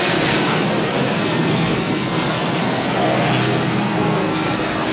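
Film sound of car and truck engines running hard amid crashing vehicles: a loud, dense, steady rush of engine and crash noise with no single standout impact.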